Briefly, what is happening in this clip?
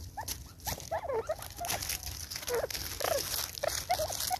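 Spurfowl pecking seed off a wooden tree stump.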